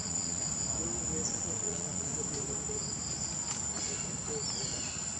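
Steady, high-pitched drone of insects, over a low, even rumble.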